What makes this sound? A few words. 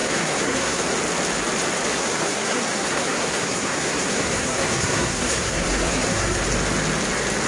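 rain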